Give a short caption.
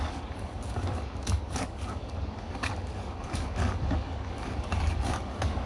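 Knife cutting a mullet fillet off along the backbone on a plastic cutting board: a run of irregular crisp clicks and scrapes as the blade works through the fish and taps the board, over a steady low rumble.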